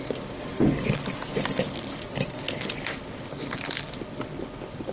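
A bite into a sourdough chicken club sandwich about a second in, then chewing with irregular small crunches and clicks.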